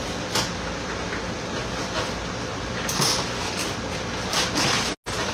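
A few short scrapes and knocks from the old door gasket of a Vendo 81 vending machine being cut and pried out by hand with a knife. The loudest comes about three seconds in and a small cluster follows near the end, over a steady background hum.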